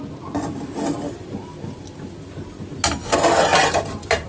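A kitchen utensil clicking and scraping against cookware as garlic cheese bread is lifted out of the pan onto a plate: a sharp click about three seconds in, about a second of rasping scrape, then another sharp click.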